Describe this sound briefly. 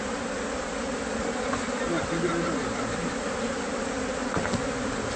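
A swarm of Korean native honeybees (Asian honeybees) pours out of the hive, making a steady, dense buzzing hum: the colony is swarming.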